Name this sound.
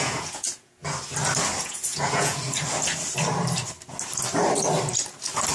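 dog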